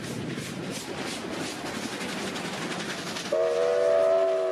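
Steam locomotive R761 working hard, its exhaust beating in rapid chuffs about four a second. About three and a half seconds in, a loud whistle sounds a sustained chord of several notes.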